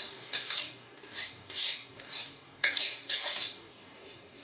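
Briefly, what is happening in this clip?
Steel spoon scraping ground rice batter out of a stainless-steel mixer-grinder jar.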